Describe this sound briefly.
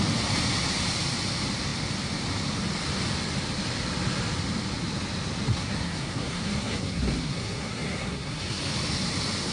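Heavy storm surf crashing against rocky sea cliffs.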